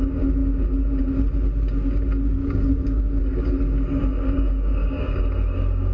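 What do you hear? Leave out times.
Mitsubishi Lancer Evolution X race car's turbocharged four-cylinder engine heard from inside the cabin, running steadily at low revs as the car rolls slowly in off the track.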